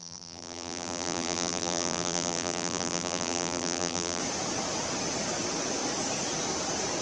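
A steady high-pitched insect drone, with an even rushing noise under it that rises about half a second in and then holds steady.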